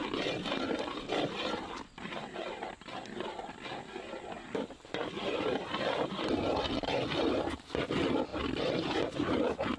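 A long metal ladle stirring thick semolina-and-jackfruit kesari in a large metal pot: steady scraping against the pot and squelching of the dense, sugary mass as it thickens while it cooks.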